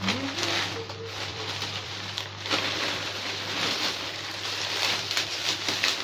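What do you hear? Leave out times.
Plastic shopping bags rustling and crinkling as clothes are handled and packed back into them, over a steady low hum.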